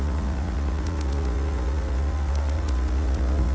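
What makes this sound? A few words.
electrical hum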